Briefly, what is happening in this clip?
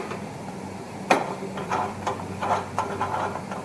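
Irregular sharp metallic clicks and knocks from hands and a screwdriver working on an induction sealer's steel conveyor bracket and rails while its screws are loosened, over a faint steady low hum.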